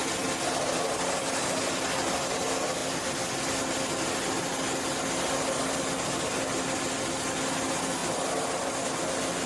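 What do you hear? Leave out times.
Large CNC double-column bridge machining center running: a steady mechanical hum with a few constant held tones over an even bed of machine noise.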